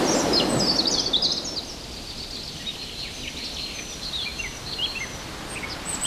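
Outdoor ambience of small birds singing, many short high chirps and trills, over a rushing noise that fades out about one and a half seconds in.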